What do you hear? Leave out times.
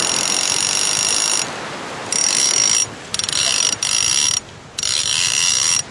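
Big-game conventional fishing reel giving off a loud, high, steady ratcheting buzz as line is pulled off it: a shark has taken the bait and is running.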